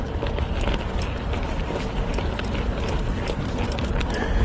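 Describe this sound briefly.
Sirrus X bike rolling over a rough, overgrown dirt track: steady tyre noise on dirt and grass with frequent clicks and rattles.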